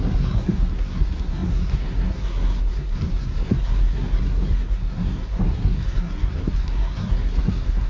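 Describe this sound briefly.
Heavy rain drumming on a moving car's windshield and roof, a dense steady patter over a deep rumble of tyres on the wet road.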